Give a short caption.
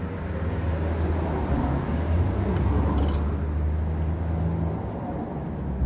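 A motor vehicle's engine running close by.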